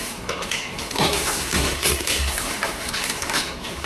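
Plastic shopping bag rustling, with scattered light knocks and taps as items are handled and set down.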